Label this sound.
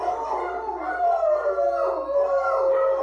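dog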